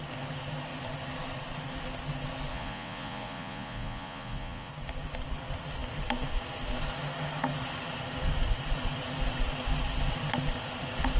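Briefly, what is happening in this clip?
Scooter engine running steadily while riding.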